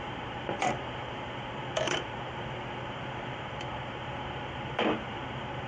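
Hand tools and muffler parts being picked up and set down on a workbench: three short metallic knocks, about a second in, at two seconds and at five seconds, the first and last loudest, over a steady hiss.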